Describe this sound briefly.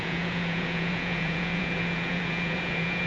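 Steady mechanical hum and rushing noise in a subway tunnel, with a low drone and a thin high whine held throughout.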